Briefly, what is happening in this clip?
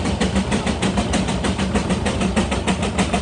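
Frick steam traction engine working under load on a Baker fan: a fast, even exhaust beat that holds steady throughout, with a steady low hum beneath.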